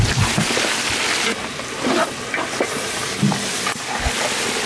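Turmeric-and-salt-coated pangasius fish pieces sizzling as they are slid into hot oil in a large iron karahi, with a few sharp clinks of the metal ladle against the pan.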